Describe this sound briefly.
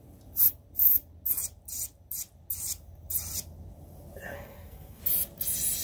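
Work with bolts and hand tools on an engine's unthreaded mounting holes: a run of short metallic clicks.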